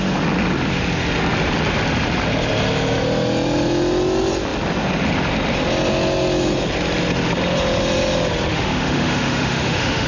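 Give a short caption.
Aprilia Tuono sport motorcycles ridden hard, engines revving up through the gears again and again with the pitch rising in sweeps and dropping back at each shift or when rolling off, over steady wind and tyre noise.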